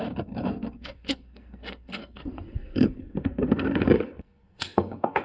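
Irregular metallic clicks, taps and scrapes of a screwdriver working the terminal hardware of a battery's circuit breaker, with cables and parts being handled. The work is to undo a loose connection that had been arcing. The sounds cut off abruptly just before the end.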